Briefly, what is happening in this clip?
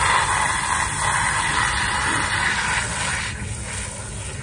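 Garden hose spray nozzle jetting water onto a removed fabric yurt window to wash it: a steady hiss, louder in two stretches.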